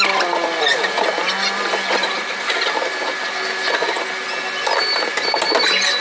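Wet clothes being handled and loaded into a twin-tub washing machine's spin tub, with scattered clicks and knocks of its plastic lid and controls, the loudest cluster about five seconds in. Near the end the sound changes abruptly to a low hum with a steady tone.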